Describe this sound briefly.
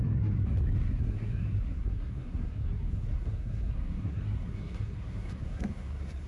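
Car engine and road rumble heard from inside the cabin while driving slowly.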